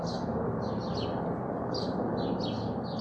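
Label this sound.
bird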